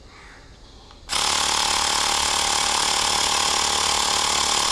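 Xiaomi Mi portable electric air pump switching on about a second in and running steadily and loudly, its compressor pumping air into a motorcycle tyre toward a 40 PSI cut-off.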